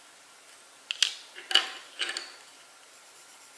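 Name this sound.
paper scratching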